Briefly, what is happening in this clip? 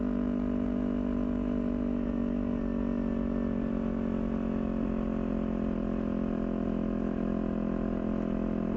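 Sport motorcycle engine pulling away and accelerating through the gears.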